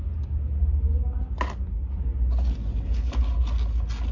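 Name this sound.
paper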